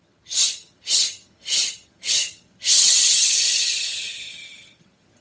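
A woman's deep breathing exercise for a singing warm-up. Four short, sharp breaths come about half a second apart, then one long hissing breath that fades out over about two seconds.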